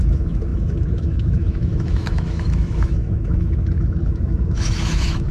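Steady low hum and rumble of a bass boat's electric trolling motor, with a couple of faint clicks about two seconds in and two short hissing bursts near the end.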